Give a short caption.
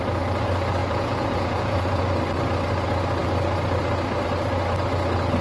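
Star 200 truck's six-cylinder diesel engine idling steadily while still warming up after a frosty-morning cold start.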